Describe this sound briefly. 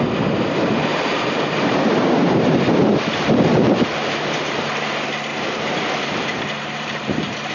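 The V8 diesel engine of a Versatile 700 four-wheel-drive tractor working under load as it pulls a chisel plow.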